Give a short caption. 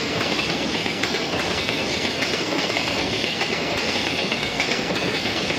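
A long JR Freight container train passing close by: a steady, loud rumble and clatter of the container wagons' wheels running on the rails.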